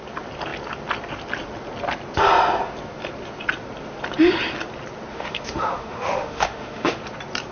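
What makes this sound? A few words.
slurping noodles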